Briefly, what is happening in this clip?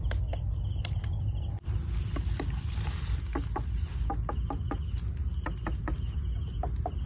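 Insects chirping.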